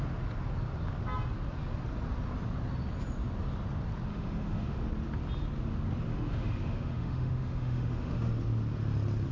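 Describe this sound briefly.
City street traffic: a steady rumble of cars driving past on a boulevard, with a few short car-horn toots here and there.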